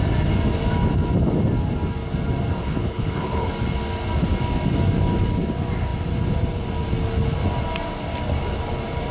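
A 1991 Mitsubishi J-series escalator running, with a steady mechanical rumble from the moving steps and drive and a faint steady hum over it.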